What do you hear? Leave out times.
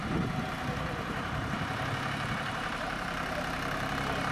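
Small farm tractor's engine running steadily as it pulls a loaded trailer, growing slowly louder as it comes closer.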